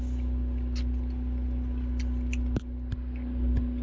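Steady low machine hum with a constant drone, plus a few small clicks. About three seconds in, the hum briefly drops, then comes back.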